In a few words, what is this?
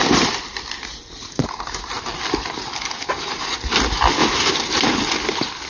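weeding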